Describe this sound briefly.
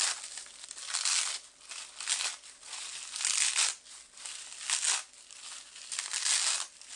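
Crisp sheets of toasted gim (roasted laver seaweed) being crushed and crumbled by gloved hands, crackling in irregular bursts with short pauses.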